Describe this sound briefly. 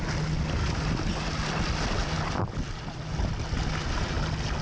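Wind buffeting the microphone and water rushing and splashing past the hull of a small sailing catamaran under way.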